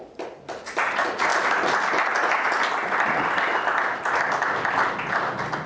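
Audience applauding: a few scattered claps that swell into full, steady applause about half a second in.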